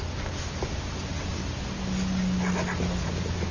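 Gold medium nib of a Lamy 2000 fountain pen writing on paper: faint scratchy pen strokes, with the slight feedback that makes this pen "sing a bit" as it writes. A steady low hum runs underneath.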